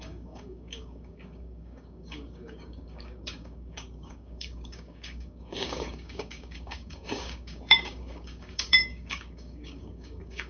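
Close-up eating sounds from a man eating shabu-shabu: many small wet mouth clicks of chewing, and a noisy slurping intake about five and a half seconds in as meat and greens go into his mouth. Near the end, two ringing clinks of metal chopsticks on the bowl, a second apart, are the loudest sounds.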